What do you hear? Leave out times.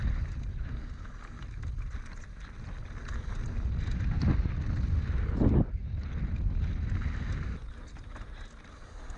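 Wind buffeting an action-camera microphone and mountain-bike tyres rolling over a dirt trail, the rumble swelling and fading with speed.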